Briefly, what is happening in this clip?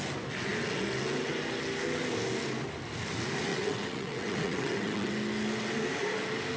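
Several demolition derby cars' engines revving up and down at once, loud and without a break, their pitches rising and falling over each other.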